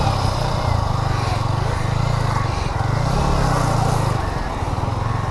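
Motorcycle engine revving up and down again and again while the bike is stuck in mud.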